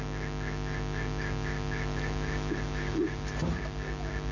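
Steady electrical mains hum with a faint buzz pulsing about four times a second, and a few small clicks and taps in the second half as a charger module circuit board and its soldered wires are handled.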